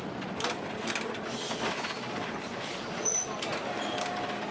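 Old wooden-bodied tram running along street rails, heard from inside its cab: a steady rumble and rattle of the car, with scattered clicks and knocks and a brief high squeak about three seconds in.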